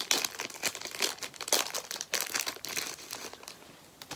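Wrapper of a 1988 Score baseball card pack being torn open and crinkled by hand: a dense run of crackles that thins out near the end.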